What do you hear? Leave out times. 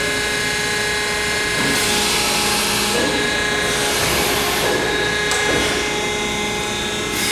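Thalmann ZR long folder in operation.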